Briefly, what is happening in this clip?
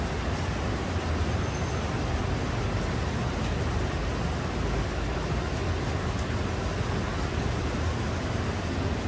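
Heavy rain pouring down on a street, a dense steady hiss.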